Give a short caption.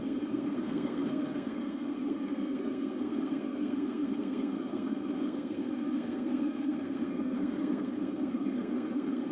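Water running steadily from a sink faucet, pouring over wet hair as it is rinsed under the tap.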